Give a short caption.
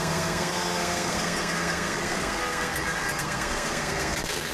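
Yamaha RXZ two-stroke single-cylinder motorcycle engine.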